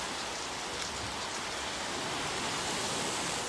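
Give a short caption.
Small sea waves breaking and washing up a sandy, pebbly shore: a steady hiss of surf that swells and eases slowly.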